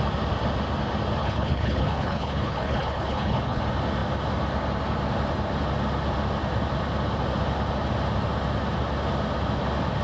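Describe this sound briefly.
Helicopter in level flight heard from inside its cabin: the turbine engine and rotors make a steady, loud drone with a low, even hum.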